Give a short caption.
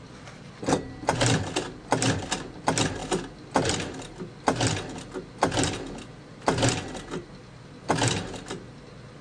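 Heavy-duty industrial leather sewing machine stitching in short, uneven runs, a sharp clack with each stroke of the needle.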